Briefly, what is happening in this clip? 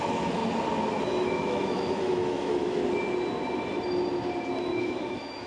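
JR West 115-series electric multiple unit pulling into a station and slowing to a stop, its wheels rumbling loudest as the cars pass, with a traction-motor whine falling in pitch as it decelerates.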